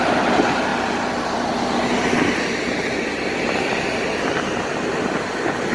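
Steady drone of a river car ferry's engine under way, mixed with wind and water noise. A low steady hum in it drops out about two seconds in.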